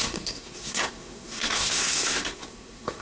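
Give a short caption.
Paper plate handled and slid across a tabletop: several short scrapes and rustles.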